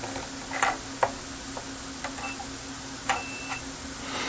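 Multimeter test probes tapping on the solder joints of a circuit board: a few faint, scattered clicks at irregular intervals over a low steady hum.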